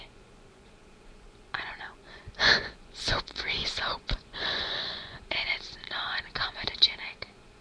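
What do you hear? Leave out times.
A woman whispering close to the microphone in short phrases.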